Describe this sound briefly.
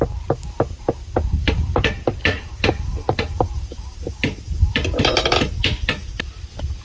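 A fork pricking rounds of dough on a wooden board.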